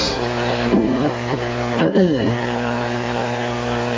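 A steady buzzing hum of several even tones, with two brief falling glides in pitch about one and two seconds in.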